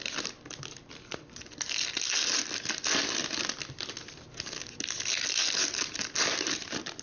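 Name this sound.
foil wrapper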